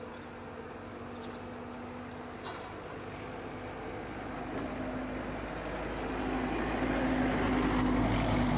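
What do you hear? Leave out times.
A road vehicle passes.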